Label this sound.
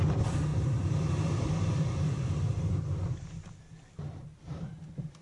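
wind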